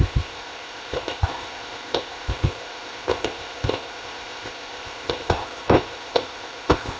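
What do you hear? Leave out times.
Computer mouse and keyboard clicks: about twenty short, faint clicks at irregular intervals, some in quick pairs.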